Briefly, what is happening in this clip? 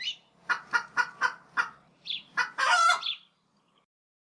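Chicken clucking.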